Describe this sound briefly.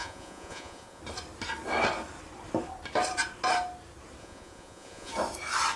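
Fried shredded chicken and grated carrot scraped out of a frying pan into a glass bowl.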